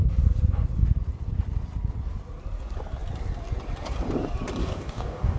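Off-road golf cart driving up a steep hill through deep snow. A heavy low rumble fills the first two seconds, and a faint, slightly wavering whine from the drive comes in about halfway.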